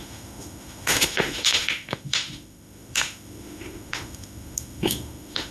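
Close-miked eating: chewing with sharp crackles and clicks, bunched together a second or two in, then spread out and softer.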